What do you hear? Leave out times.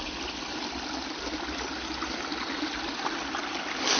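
Shallow creek water trickling and babbling steadily over rocks and roots.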